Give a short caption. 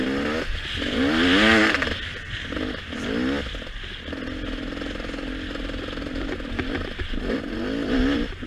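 A Beta 300 RR two-stroke enduro motorcycle engine, ridden hard off-road: it revs up and drops back again and again as the throttle is worked. A few sharp knocks come through.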